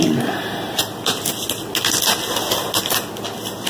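Chocolate bar wrapper being handled and opened by hand: faint, irregular crinkles and sharp crackles, about ten over a few seconds.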